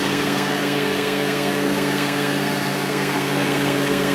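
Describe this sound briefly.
Quicksilver ultralight's two-stroke engine and pusher propeller running steadily in flight, with wind rushing past the open airframe.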